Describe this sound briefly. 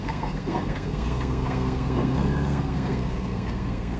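Forklift engine running steadily with a low hum as the truck drives and handles steel plates.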